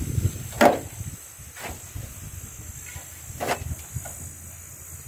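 Piles of cut weeds and grass rustling as they are scooped up with a long-handled hoe and tossed into a metal wheelbarrow, with a few sharp knocks of the tool, the loudest about half a second in.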